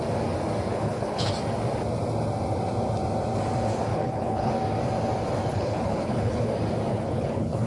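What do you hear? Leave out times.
Steady engine and road noise heard from inside a moving bus cruising at speed.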